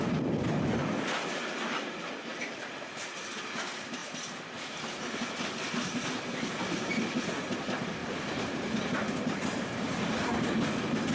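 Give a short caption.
A freight train's empty open box wagons rolling past close by, with steady wheel rumble and repeated clicking of wheels over rail joints. A few faint, brief wheel squeals come through.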